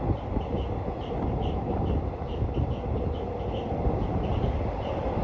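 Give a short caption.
Passenger train running on elevated track, heard from the side of the moving carriage.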